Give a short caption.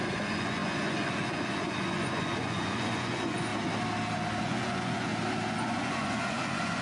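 Motor grader's diesel engine running steadily under load, with several steady whining tones over a dense rumble.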